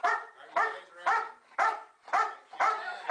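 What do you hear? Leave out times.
A trained protection dog, a German Shepherd, barking on its leash at a bite sleeve.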